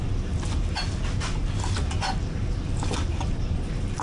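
Light scattered clicks and scrapes of utensils handling a grilled cowboy steak as it is set up for cutting, over a low steady hum, with a sharper click about four seconds in.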